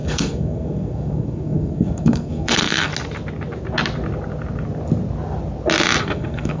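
Clear glitter slime being poked and pulled apart by hand, giving two crackling, squelching bursts about three seconds apart, the second near the end. Between them come a few small sharp clicks as little plastic rubber ducks are taken out and set down on the wooden table.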